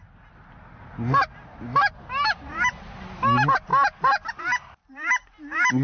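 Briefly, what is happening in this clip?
Goose calling on short-reed goose calls.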